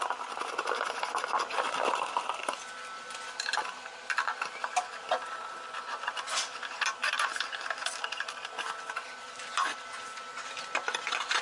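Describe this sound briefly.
Small clicks, taps and scrapes of screws and wooden cabinet panels being handled and screwed together by hand, irregular throughout.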